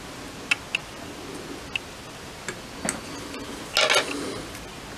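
Small hard items handled at a fly-tying vise: a few faint scattered ticks and taps, then a sharp double click about three and a half seconds in.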